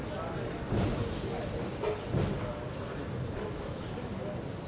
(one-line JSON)
{"title": "Rue de la Boulangerie, Saint-Denis, France - Park opposite Médiatheque Centre Ville", "date": "2019-05-25 11:20:00", "description": "This recording is one of a series of recording, mapping the changing soundscape around St Denis (Recorded with the on-board microphones of a Tascam DR-40).", "latitude": "48.94", "longitude": "2.36", "altitude": "33", "timezone": "GMT+1"}